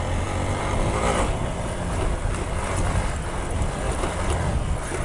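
Hero Xpulse 200's 200cc single-cylinder engine running steadily while the bike is ridden over a dirt track, with a few brief knocks from the rough surface.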